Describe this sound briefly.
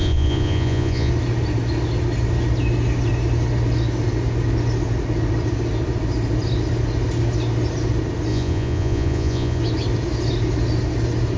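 Steady low machine hum.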